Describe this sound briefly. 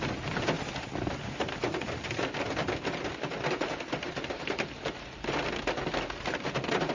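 Heavy rain drumming on a car's roof and windshield, heard from inside the car: a dense patter of drops over a steady hiss.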